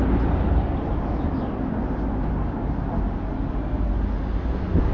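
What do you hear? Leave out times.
City street traffic: cars passing by in a steady rumble.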